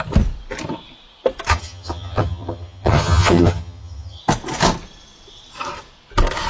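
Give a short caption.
A die-cutting machine rolling a plate sandwich of metal letter dies and thick watercolour paper through its rollers, with irregular clicking and clattering of the plates and paper being handled.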